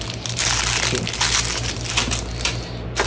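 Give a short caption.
Plastic bag crinkling in bursts as small board-game pieces are handled.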